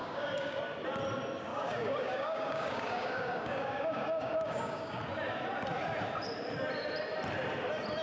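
Basketball dribbled on a hardwood gym floor, the bounces echoing in a large hall.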